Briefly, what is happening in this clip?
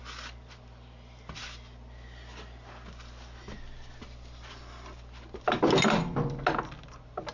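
Hands working on a small CNC mill's table and Y-axis.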